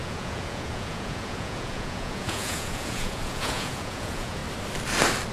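Steady rushing outdoor noise with a flickering low rumble, broken by three brief louder swishes about two and a half, three and a half and five seconds in.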